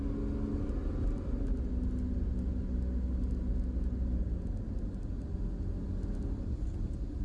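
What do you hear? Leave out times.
Car engine and road noise heard from inside the cabin as the car drives.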